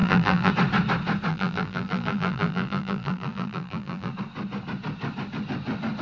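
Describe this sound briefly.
GNR VS Class 4-4-0 steam locomotive passing at speed with a rapid, even beat of exhaust chuffs.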